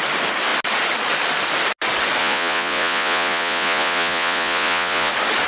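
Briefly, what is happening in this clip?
Shallow stream water rushing over rocks.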